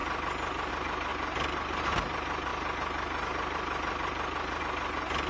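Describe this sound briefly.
Tractor engine running steadily with a fast, even chug, and a steady high tone above it.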